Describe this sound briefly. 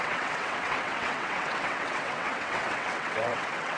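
Large audience applauding steadily.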